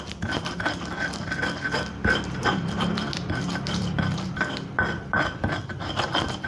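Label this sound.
mortar and pestle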